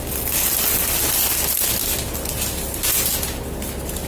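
Florist's wrapping paper crinkling and rustling in irregular bursts as it is folded by hand around a bouquet; the crinkling dies down near the end.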